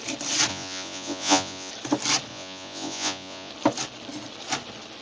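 Large kitchen knife chopping leafy greens and stems on a wooden cutting board: irregular knocks of the blade striking the board, about two a second.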